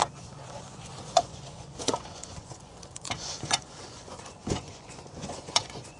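Hand truck loaded with a boxed mini-split outdoor unit rattling and clunking as it is wheeled over bumpy lawn: irregular knocks and clicks, one every second or so.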